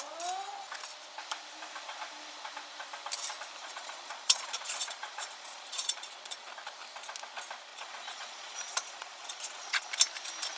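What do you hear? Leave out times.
Small twig-and-shaving fire crackling in a homemade tin-can woodgas stove: faint, irregular sharp snaps and pops, some in quick clusters, over a soft hiss.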